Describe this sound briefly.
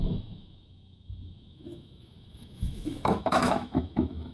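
Laptop hard drives being pushed into the bays of a dual-bay USB hard drive docking station.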